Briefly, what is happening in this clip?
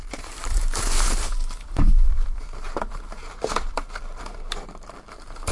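Plastic shrink-wrap being torn and crinkled off a cardboard trading card box, with cardboard rustling from handling the box.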